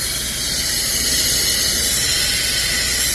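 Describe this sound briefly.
Tymo hair dryer running at its highest fan speed (setting 3): a steady rush of air with a high whine.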